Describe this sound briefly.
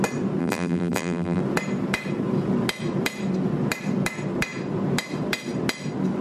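Hand hammer striking red-hot 1095 steel bar on an anvil, forging a knife blade.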